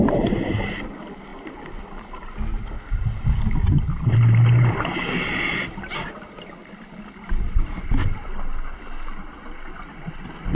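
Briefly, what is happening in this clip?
Scuba regulator breathing heard underwater.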